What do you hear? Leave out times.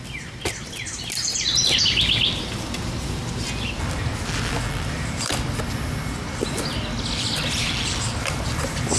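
A distant siren wails, rising and falling.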